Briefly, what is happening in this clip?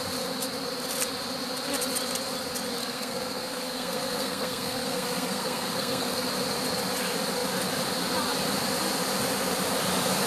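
A mass of honeybees buzzing in a steady drone as the cluster is scooped by hand into a hollow-log hive, with a few faint knocks.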